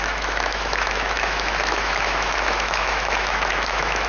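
Audience applauding: many hands clapping in a dense, even stream at a steady level.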